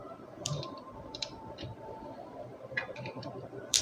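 Marbles rolling down a wavy wooden marble-run channel, clicking and knocking against its curved walls. The clicks come at irregular intervals, with a quick cluster about three seconds in and the loudest knock near the end.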